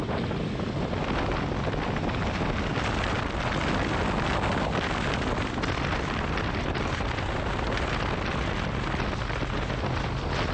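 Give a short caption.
Motorcycle riding at road speed. A steady engine drone sits under heavy wind buffeting on the camera microphone.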